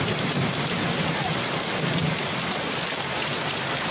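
Heavy downpour: rain falling hard and steadily on grass, boards and roofs, an even hiss with no break.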